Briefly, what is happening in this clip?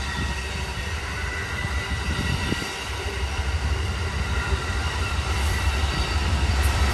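Amtrak passenger train rolling past close by: Superliner cars with a steady high wheel squeal.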